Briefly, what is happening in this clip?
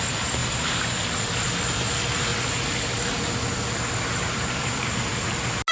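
Steady outdoor night-time ambience: a continuous hiss with a constant high-pitched whine over it and a few faint ticks.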